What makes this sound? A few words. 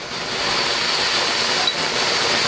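fountain firework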